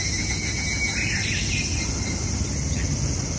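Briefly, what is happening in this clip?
Chorus of singing insects: several steady, shrill, continuous trills at different pitches layered together, over a low background rumble.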